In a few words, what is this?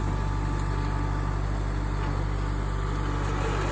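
tractor engine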